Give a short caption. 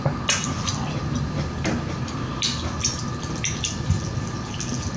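Close-up wet mouth sounds of a person chewing fried chicken.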